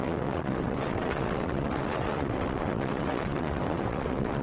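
Strong tornado wind rushing and buffeting the microphone in a loud, steady rush of noise.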